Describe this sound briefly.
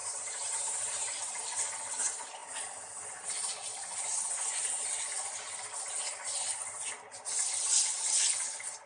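Motor-driven wood lathe running with a steady hum while a hand-held tool rubs against the spinning wooden spindle, a hiss that breaks off briefly many times as the tool is lifted.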